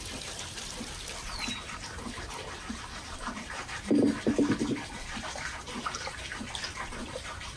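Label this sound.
bowl of water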